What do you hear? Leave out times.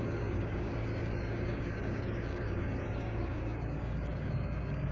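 John Deere combine running in a corn field, heard from inside the cab as a steady, muffled low engine and machinery drone.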